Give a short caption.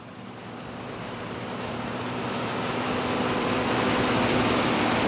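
John Deere combine harvester running as it cuts wheat: a steady mechanical drone and rush with a low hum.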